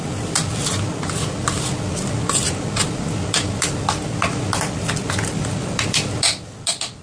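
Spatula tapping and scraping against a stainless steel mixer-grinder jar while the ground dal batter is scraped down between grinds: a dozen or so faint, irregular sharp clicks over a low steady hum.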